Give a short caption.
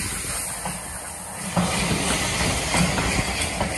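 Bulleid Battle of Britain class steam locomotive 34072 hissing steam as it moves off with its train.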